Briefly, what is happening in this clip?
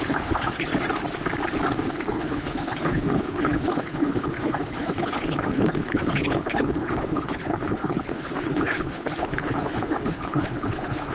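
Water rushing along the hull of a Santana 525 sailboat under sail, with wind on the microphone; a steady, unbroken rush.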